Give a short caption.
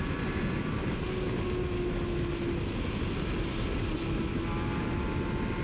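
Heavy wind rush on the microphone over a Kawasaki ZX-10R's inline-four engine running at high revs at highway speed. The engine whine holds a steady high note that drifts slowly up and down as the throttle changes.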